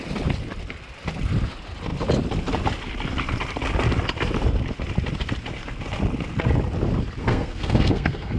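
Wind buffeting the microphone in uneven gusts: a loud, low rumble that swells and drops, with scattered crackles.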